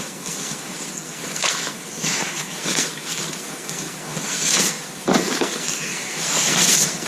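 Nylon rucksack and gear rustling as items are pulled out and set down, with scattered light clicks and a couple of sharper knocks about five seconds in.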